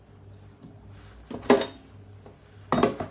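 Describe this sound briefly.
Pots and kitchen utensils clattering, three sharp knocks and clangs.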